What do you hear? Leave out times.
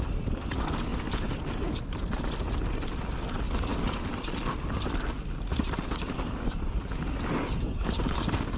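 Mountain bike ridden down a rough trail, heard from a chest-mounted action camera: steady wind rumble on the microphone with constant clattering of tyres, chain and frame over rough ground.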